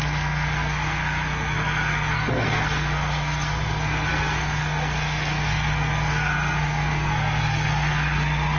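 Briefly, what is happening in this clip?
A steady engine drone with a low hum.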